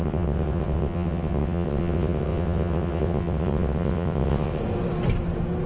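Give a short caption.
Volvo B9TL double-decker bus heard from the upper deck while driving: its engine running with the cooling fan's steady, hoover-like whine, the pitch drifting slowly up and down. A few faint clicks sound over it.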